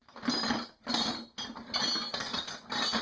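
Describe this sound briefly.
A hand rummaging through loose metal parts in a plastic bucket.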